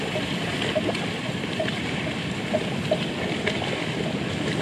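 Outdoor wetland ambience: a steady faint hiss with small short chirps or ticks scattered through it, about one or two a second.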